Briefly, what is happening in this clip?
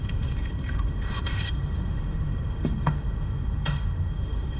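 Light clicks and clinks of feeding dishes over a steady low rumble.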